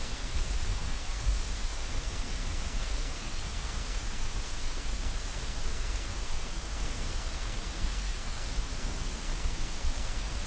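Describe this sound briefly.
Steady hiss of a boosted night recording from an unattended digital recorder, with a low rumble underneath.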